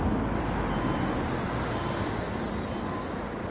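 Level-crossing warning signal sounding a short tone about once a second while the crossing barriers lower for an approaching train, over the steady noise of a car and road traffic.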